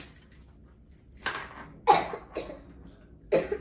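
A young girl coughing into her elbow, several coughs in two bouts, the loudest about two seconds in: the lingering cough of a child getting over a fever.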